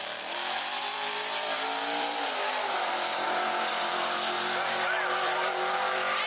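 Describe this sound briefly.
Fox-body Mustang drag car's engine revving up and accelerating away down the drag strip.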